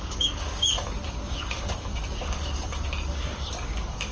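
Whiteboard marker writing on a whiteboard: faint scratching strokes, with two short high squeaks of the tip in the first second.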